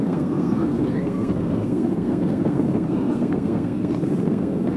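Cabin noise of a Boeing 737-800 in its climb after takeoff: a loud, steady, even roar of its CFM56-7B engines and rushing air, heard at the window seat.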